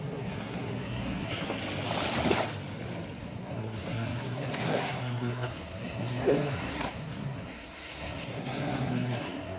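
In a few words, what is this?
jet ski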